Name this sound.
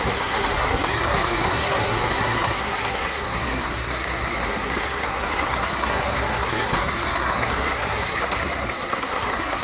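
truck engine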